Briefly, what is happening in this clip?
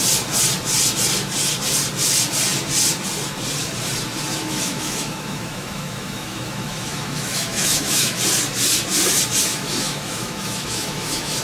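A large bare wooden subwoofer box being hand-sanded with a sanding sponge: quick back-and-forth rasping strokes in long runs, with two short pauses.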